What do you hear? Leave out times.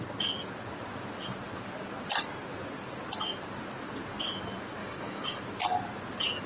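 Computer mouse button clicking at irregular intervals, faint sharp clicks as blocks are picked up and dropped.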